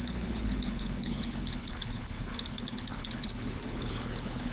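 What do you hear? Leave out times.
Insects trilling in a steady, high-pitched chorus of rapid pulses, with a low rumble underneath.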